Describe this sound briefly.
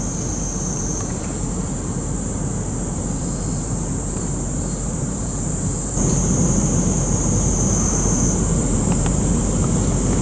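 A steady, high-pitched insect drone over low background noise.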